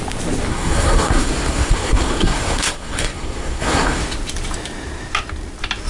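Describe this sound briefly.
Hunting gear being handled.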